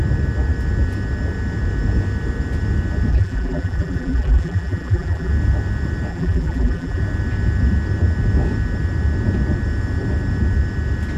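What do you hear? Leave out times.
Cabin noise of a Škoda Vagonka EJ575 electric multiple unit running at speed: a steady low rumble of the wheels on the rails, with a steady high tone held over it.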